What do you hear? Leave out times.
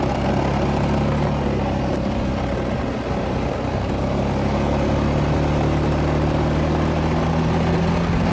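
A 2015 Honda Rubicon ATV's single-cylinder engine runs steadily under load as the quad pushes a plow blade through snow.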